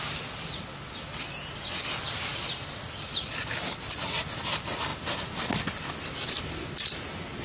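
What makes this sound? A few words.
parang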